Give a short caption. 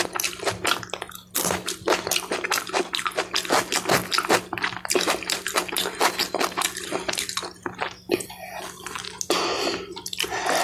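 Close-miked chewing and biting of dal, rice and fried okra eaten by hand, with wet food mixed by the fingers on the plate. It is a dense run of quick, crunchy mouth clicks over a faint steady hum.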